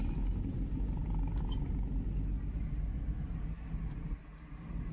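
Road noise inside a moving car: a steady low rumble of engine and tyres on the highway.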